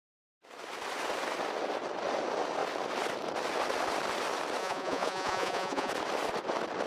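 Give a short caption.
Typhoon Jebi's storm winds and driving rain battering an outdoor camera's microphone.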